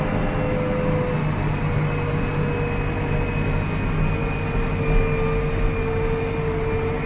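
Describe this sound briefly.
Heavy diesel vehicle heard from inside its cab while driving over a rough dirt haul road, the engine drone mixed with cab rattles and knocks.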